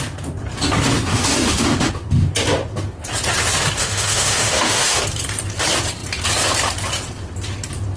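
Crinkling and rustling of plastic and foil in irregular spells, with scattered light clicks and knocks as kitchen things are handled, among them a clear plastic egg tray.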